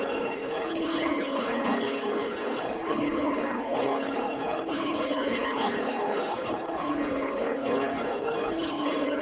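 A ring of six church bells being rung full-circle in change ringing, heard from the ringing room below. The bells strike one after another in a steady, even rhythm, their tones overlapping and ringing on.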